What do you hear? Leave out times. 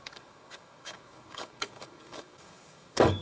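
Hatchet blows into a frozen cow's head.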